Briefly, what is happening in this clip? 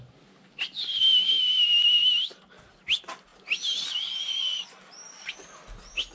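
A person whistling two long notes.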